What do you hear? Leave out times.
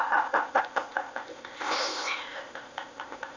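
Two women laughing hard together in quick rhythmic bursts.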